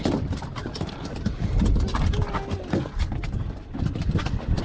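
Irregular clicks and knocks over a steady low rumble.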